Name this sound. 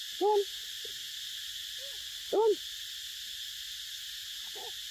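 monkey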